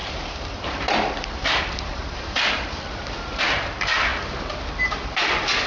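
A series of irregular knocks, about seven, spaced from half a second to a second apart, over a low steady hum.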